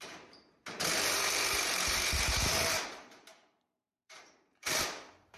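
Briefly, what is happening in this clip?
Cordless Milwaukee impact driver hammering screws through a steel garage door hinge into the door section.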